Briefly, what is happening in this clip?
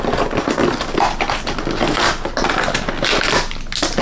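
Cardboard and plastic toy packaging being poked open by hand, crinkling and rustling with scattered sharp clicks.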